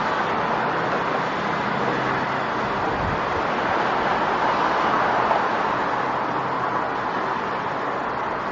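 Steady city traffic noise, an even rush of vehicles, swelling slightly about five seconds in.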